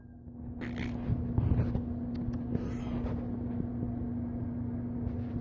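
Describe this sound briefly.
A steady mechanical hum with scattered brief scrapes and rustles.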